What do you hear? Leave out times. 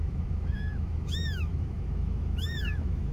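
Newborn kitten mewing over and over.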